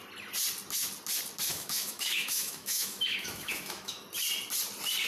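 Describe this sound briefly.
Budgerigars chirping and fluttering in their cage while a trigger spray bottle is squirted at them over and over, each pump a short hiss of mist.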